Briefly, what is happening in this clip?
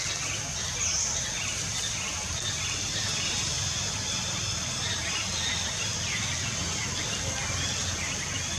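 Outdoor woodland ambience.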